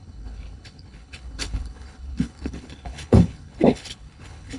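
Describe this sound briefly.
Scattered knocks, clicks and clinks of dishes and household items being handled in a kitchen.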